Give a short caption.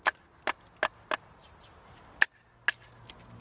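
A wooden baton knocks on the spine of a homemade Kephart-style bushcraft knife, driving the blade down through a split of firewood until it splits.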